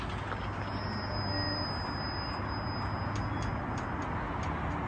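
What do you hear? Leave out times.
Bilevel commuter train coaches passing close by a station platform: a steady rumble of wheels on rail over a steady low hum.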